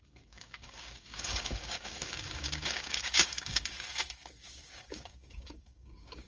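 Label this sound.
paper wrapper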